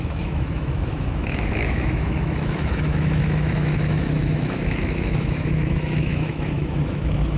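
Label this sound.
engine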